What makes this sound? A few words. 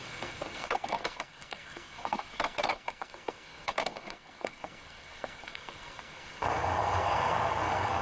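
wood cracking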